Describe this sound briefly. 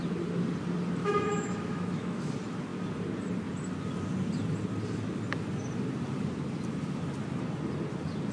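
Outdoor city background.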